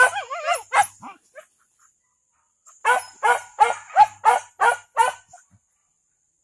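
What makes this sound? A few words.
dog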